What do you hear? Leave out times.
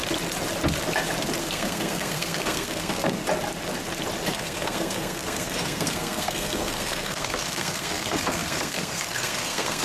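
Hailstorm: hailstones and heavy rain pelting down, a dense steady patter with many separate sharp hits.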